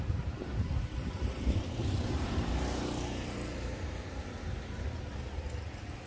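A car passing on a nearby street, its noise swelling to a peak about two and a half seconds in and then fading, over a steady low rumble.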